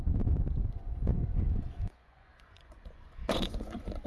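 Strong wind buffeting the microphone: a loud, low rumble with a few knocks for about two seconds that cuts off suddenly. It is followed by a quieter lull, and a loud gusty rush returns near the end.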